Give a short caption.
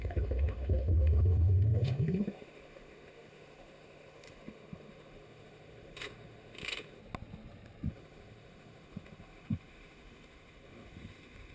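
Underwater sound picked up through a GoPro's sealed dive housing.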